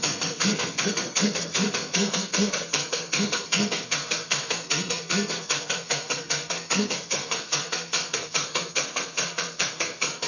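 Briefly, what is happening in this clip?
Lawnmower engine converted to a steam engine, running on compressed air, knocking with each stroke in a quick, even beat that slowly gets slower and quieter.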